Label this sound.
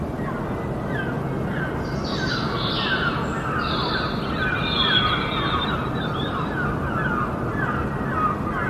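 kitten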